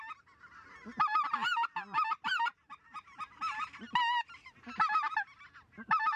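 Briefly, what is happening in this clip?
Goose calls blown rapidly: a long run of short, quick honks and clucks, loud and fast, as hunters call to incoming geese.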